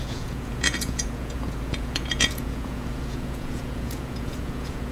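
Light metallic clinks of small bolts and hand tools against the aluminium rocker box cover of a Harley-Davidson Sportster as its Allen bolts are started. There are two short clusters of clinks, about a second in and again around two and a half seconds in.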